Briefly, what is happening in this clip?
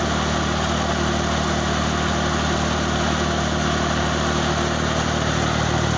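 Mobile lighting tower's generator engine running steadily.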